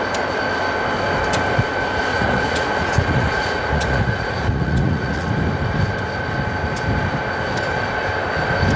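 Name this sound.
diesel locomotive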